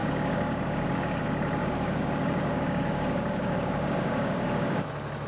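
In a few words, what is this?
tractor engine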